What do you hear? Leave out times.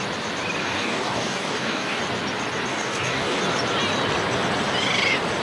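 Ocean surf breaking in a steady wash, with a few short bird calls over it.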